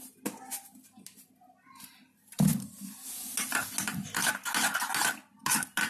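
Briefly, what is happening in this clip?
A steel spoon stirring a yogurt, aloe vera gel and honey face-mask mixture in a small bowl: a fast, steady clatter and scrape of spoon against bowl.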